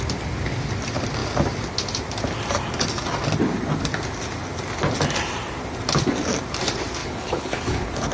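Scattered light clicks and knocks of a plastic side-mirror housing being handled and fitted against a car door, over a steady background hiss.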